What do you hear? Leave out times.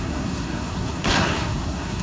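Sharp knocks of a kitchen knife on a plastic cutting board while a sea bream is filleted.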